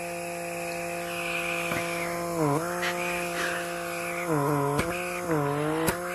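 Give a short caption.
Pore vacuum (blackhead remover) running on the nose.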